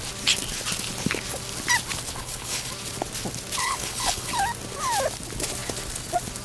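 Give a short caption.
Young Puggle puppies whimpering and squeaking faintly: short high squeaks scattered through.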